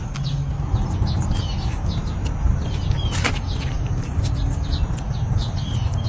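Small birds chirping in short calls about once a second over a steady low rumble, with a single sharp click a little before three and a half seconds in.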